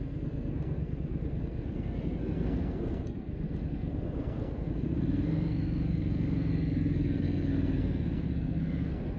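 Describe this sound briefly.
Motorcycle engine running at road speed, heard from the rider's seat with steady wind and tyre noise. The engine pitch rises and falls a few times as the throttle changes.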